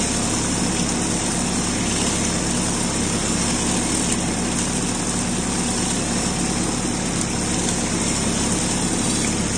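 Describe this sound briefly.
Tractor engine running steadily while it drives a hydraulic inter-row weeder working along an orchard row.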